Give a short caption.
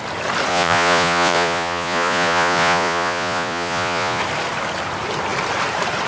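Sea surf breaking on a beach.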